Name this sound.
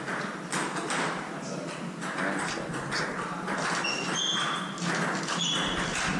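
table tennis ball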